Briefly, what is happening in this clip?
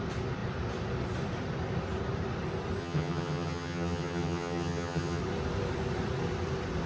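Kone S MiniSpace traction lift car riding up through the shaft: a steady low hum and rumble in the cab with a faint steady tone.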